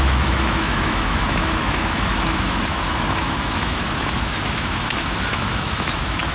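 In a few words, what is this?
bird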